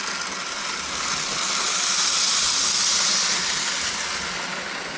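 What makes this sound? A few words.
model train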